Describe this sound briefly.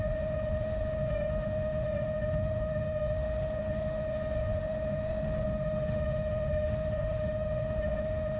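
Motors and propellers of a GepRC MOZ-7 long-range FPV quadcopter, heard from its onboard camera, holding a steady cruise: an even whine at one unchanging pitch over a low rush of wind.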